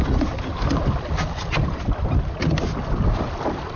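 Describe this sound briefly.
Wind buffeting the microphone over the splash and slap of water along the hull of a Hobie Holder 14 sailing dinghy under way, with scattered sharp knocks.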